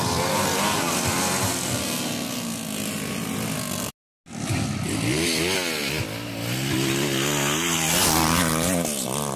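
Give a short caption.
Several motocross motorcycle engines revving, their pitch rising and falling over and over as they race on the dirt track.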